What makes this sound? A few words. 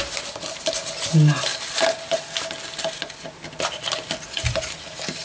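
scissors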